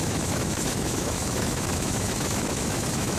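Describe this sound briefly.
Rover Jet 1 recreation's gas turbine engine running while the car laps, heard from the open cockpit: a steady high whine over loud rushing noise, with a fainter tone that slowly rises and falls as the driver works the throttle.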